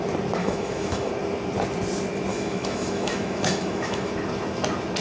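Printed study-note books being handled in a cardboard box, giving a few scattered sharp clicks and taps, the loudest near the start and about three and a half seconds in, over a steady low hum.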